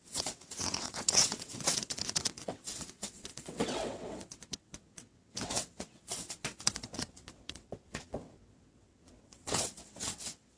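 Irregular rustling, scraping and crinkling handling noise with scattered short clicks and knocks, from a handheld camera being moved about.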